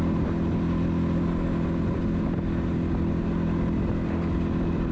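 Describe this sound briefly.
1976 Yamaha RD400's two-stroke parallel-twin engine running at a steady cruise, heard from the rider's seat, its pitch holding even throughout.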